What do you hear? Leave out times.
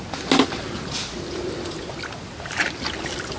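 Water trickling and sloshing around a man wading in a shallow pond as he handles a cast net's line.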